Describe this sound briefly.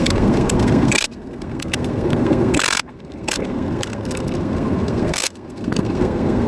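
Metal clinks and scrapes of a wrench working the bolts on an air compressor cover, over a steady low rumbling background noise.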